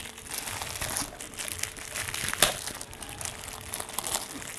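Clear plastic bag crinkling and rustling in irregular bursts as it is pulled off a small toy box, with a sharper crackle about two and a half seconds in.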